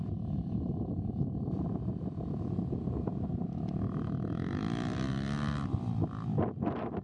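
Honda XR250 Tornado dirt bike's single-cylinder four-stroke engine running as the bike rides past close by, its pitch rising and falling about halfway through.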